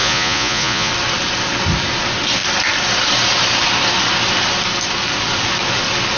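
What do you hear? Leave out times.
Hot oil sizzling and bubbling as spoonfuls of cabbage pakoda batter deep-fry in a wok, swelling louder a few times as more batter goes in, with a few light clicks.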